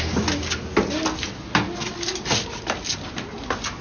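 Footsteps on a stone floor, about one step every three-quarters of a second, in a stone-walled passage, with short low cooing calls between the steps.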